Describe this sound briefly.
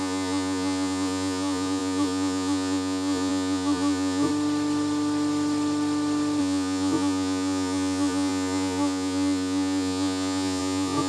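Steady machinery drone: a constant hum with one strong tone, several fainter higher tones and a hiss over it, without any change in pitch or level.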